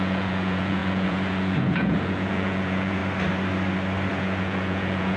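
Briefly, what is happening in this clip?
Steady electric hum of kitchen machinery over a constant hiss.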